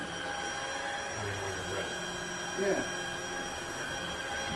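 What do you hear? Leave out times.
Upright vacuum cleaner with a dust canister running steadily, its motor making a constant whine with several high tones over a rushing noise.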